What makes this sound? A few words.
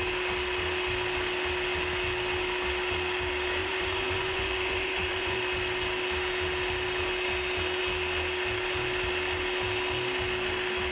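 meat grinder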